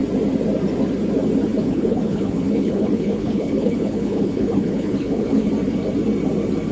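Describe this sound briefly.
Steady low hum and rush of fish-room aquarium equipment: air pumps driving the tanks' sponge filters, along with water filtration. It stays level with no breaks.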